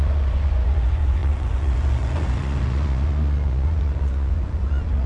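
Parked ice cream truck's engine idling close by: a loud, steady low hum that weakens a little about four seconds in, over general street noise.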